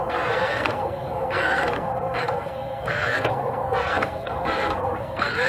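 Electric drive motor and gearbox of a radio-controlled Western Star 49X dump truck whining as it drives over gravel, the whine rising and falling in pitch with the throttle.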